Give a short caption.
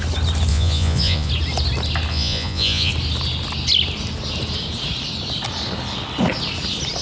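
Barnyard animals.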